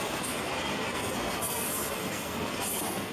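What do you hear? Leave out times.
Freight train of open wagons rolling past, its wheels clacking over the rail joints.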